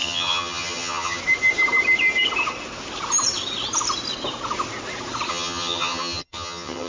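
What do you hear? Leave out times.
Several small songbirds chirping and calling.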